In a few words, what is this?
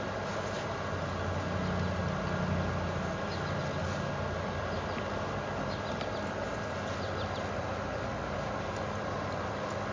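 ambient noise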